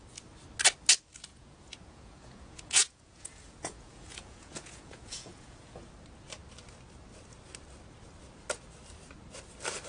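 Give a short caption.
Scattered sharp clicks, crinkling and scraping as a cone of thin metal roofing flashing and a roll of tape are handled.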